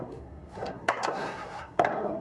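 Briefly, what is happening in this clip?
Hand tools at work on the car.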